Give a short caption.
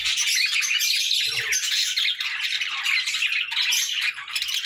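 Budgerigars chattering and warbling nonstop, a dense overlapping stream of high chirps and squawks from several birds.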